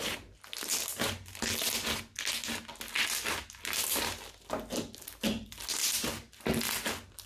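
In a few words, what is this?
slime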